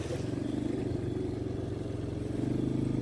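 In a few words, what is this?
ATV engine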